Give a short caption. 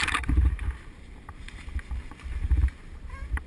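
Mountain bike ridden along a forest singletrack, heard from a helmet camera: an uneven low rumble of tyres on the trail and wind on the microphone, with a few sharp clacks as the bike rattles over bumps.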